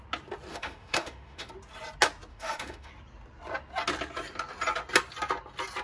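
A timing belt cover being fitted by hand onto an engine: a scattered run of light clicks, taps and scrapes as the cover knocks and rubs against the engine, with a couple of sharper knocks.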